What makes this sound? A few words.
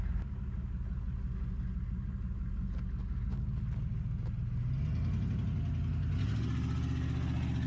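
diesel engine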